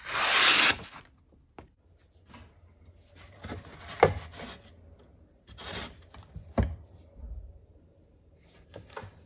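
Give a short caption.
Handling noises on a wooden workbench: a low thump.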